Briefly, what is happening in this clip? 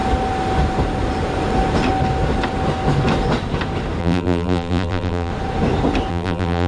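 Local train heard from inside the carriage while running: a steady rumble of wheels on rails with a continuous whine.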